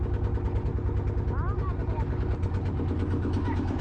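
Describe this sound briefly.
A small wooden boat's engine running steadily under way.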